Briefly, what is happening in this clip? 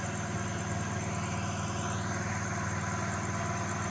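Steady low mechanical hum with a fast, even pulse, like an engine idling.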